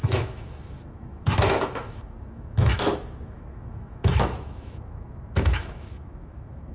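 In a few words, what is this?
footsteps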